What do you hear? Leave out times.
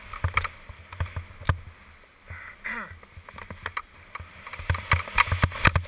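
Skis running and turning over packed, bumpy snow, picked up through a body-mounted camera as a string of irregular low thumps and scrapes.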